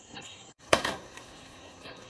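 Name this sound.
bird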